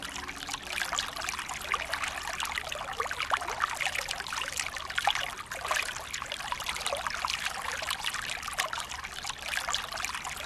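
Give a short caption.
Shallow, fast river running over rocks: a steady babble of splashing water.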